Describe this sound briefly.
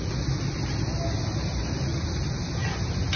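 Steady background rumble and hiss under meat frying on a large iron tawa.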